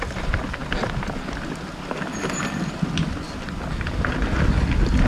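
Mountain bike ridden along a dirt trail: tyre rumble with scattered clicks and rattles from the bike, and wind on the microphone growing louder in the last couple of seconds as speed picks up.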